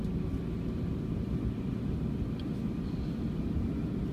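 Steady low rumble of a Renault Master van's engine and tyres on the road, heard from inside the cab while driving.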